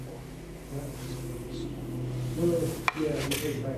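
Wooden jo staff and wooden practice sword knocking together in a single sharp clack about two and a half seconds in, over a steady low hum and faint voices in the hall.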